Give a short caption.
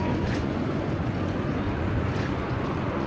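Wind rushing over the microphone of a camera on a moving bicycle, with steady road noise.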